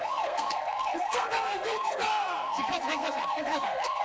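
Police car siren on a fast yelp, its pitch sweeping rapidly up and down about three times a second, loud and unbroken.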